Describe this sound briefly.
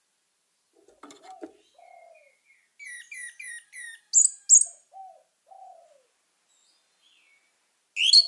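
Orange-headed thrush singing.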